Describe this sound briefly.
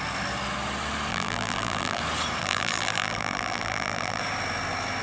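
Tractor diesel engine working hard under a heavy load, a loud steady low drone.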